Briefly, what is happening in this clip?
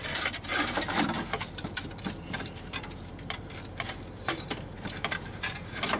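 Rapid, irregular clicks and knocks from hands handling metal parts and a hose on the tractor's steering cylinder close to the microphone, over a steady low hum.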